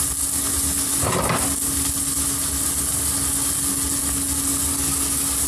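Beef burger patties frying in a nonstick pan: a steady sizzle, with one brief knock about a second in and a steady low hum underneath.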